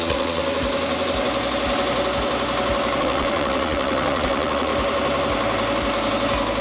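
Two-cylinder reciprocating air compressor, belt-driven by an electric motor, running steadily with a constant hum.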